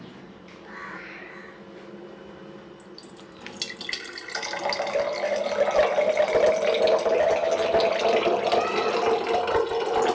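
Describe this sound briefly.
Liquid poured from a glass pot into an empty glass jar.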